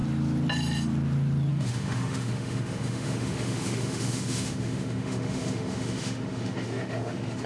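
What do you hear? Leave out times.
Indistinct voices talking, with scattered clicks and handling knocks.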